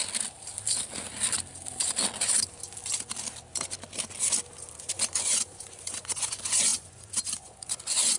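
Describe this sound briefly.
Ice chips and slush being scooped out of an ice-fishing hole by hand and with a metal slotted skimmer: irregular splashing, crunching and clinking.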